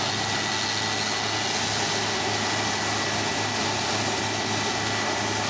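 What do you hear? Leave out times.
New Holland combine harvester running while it unloads grain through its auger into a trailer alongside.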